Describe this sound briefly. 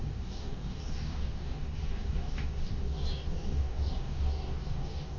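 Small birds chirping, many short high chirps in quick irregular succession, over a steady low hum.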